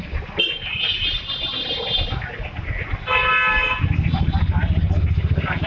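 Street traffic beside a walking crowd with voices. Just past halfway a vehicle horn honks once, briefly. Right after it a nearby truck engine runs with a loud, low, pulsing rumble.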